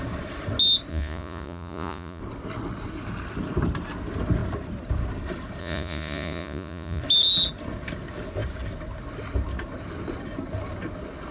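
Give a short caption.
Three shrill whistle blasts.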